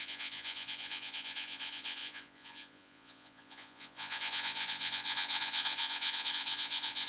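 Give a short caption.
Sanding sponge rubbed in fast back-and-forth strokes over the plastic parts of a model aircraft, in several stretches with short pauses between them. The later stretches are louder and denser.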